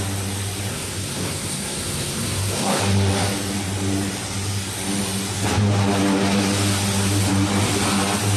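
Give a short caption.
Engine-driven pressure washer running steadily, its motor humming under the hiss of the water jet as it blasts paint residue off a chemically stripped car body.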